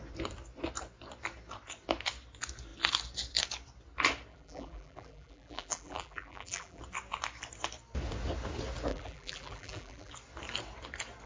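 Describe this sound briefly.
Close-miked eating: repeated crunchy bites and chewing of raw vegetables.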